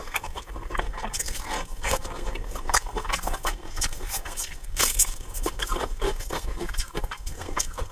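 Close-miked chewing and mouth sounds of someone eating soft steamed dumplings: a quick, irregular run of smacks and clicks.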